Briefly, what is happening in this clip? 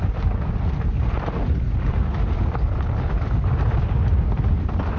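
Wind buffeting the microphone and tyres rumbling on a dirt singletrack as a mountain bike descends at speed, with scattered short knocks and rattles from the bike over bumps.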